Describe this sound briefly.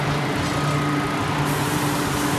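A 7000-ton mechanical hot forging press running with a steady hum.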